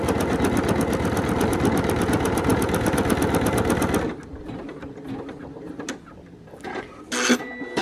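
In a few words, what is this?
embroidery machine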